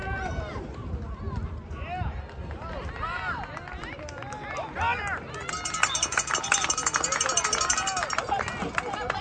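Many voices of spectators and sideline players shouting and cheering over one another during a football play, growing louder and denser about five and a half seconds in.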